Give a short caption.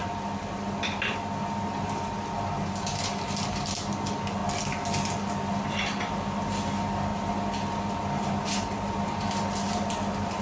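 A wooden spatula stirs and scrapes sponge gourd and mushrooms in a nonstick frying pan, making scattered clicks and scrapes.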